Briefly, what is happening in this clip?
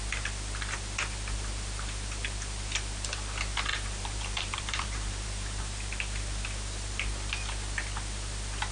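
Typing on a computer keyboard.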